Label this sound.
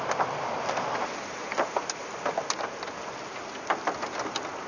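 tornado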